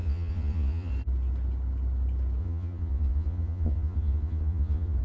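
Fishing boat's engine running with a steady low drone.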